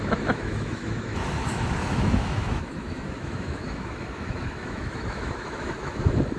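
Street traffic: cars driving past close by, a steady low rumble of engines and tyres on the road.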